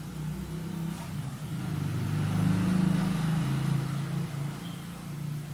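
Low engine hum of a passing motor vehicle, swelling to its loudest about halfway through and fading away.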